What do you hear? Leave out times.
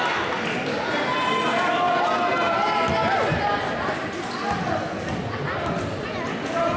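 Spectators chattering in a school gym, with a basketball bouncing on the hardwood court a few times as a player readies a free throw.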